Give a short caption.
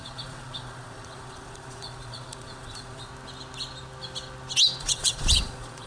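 Small songbirds chirping and twittering in frequent short bursts at a seed feeder.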